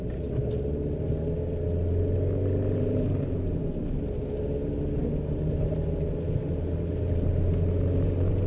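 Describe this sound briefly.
Engine and road rumble inside the cab of a moving Fiat Scudo van.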